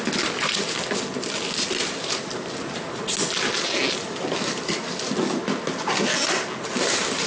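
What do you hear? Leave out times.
Plastic wrapping on a cardboard box being slit with a knife and pulled, crinkling and tearing in irregular crackles and scrapes, with the box handled and turned over.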